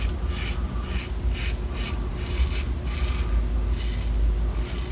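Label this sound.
safety razor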